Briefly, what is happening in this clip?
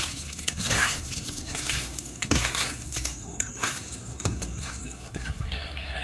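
A hand squeezing and turning raw chicken pieces in a wet chilli-and-spice marinade in a clay bowl.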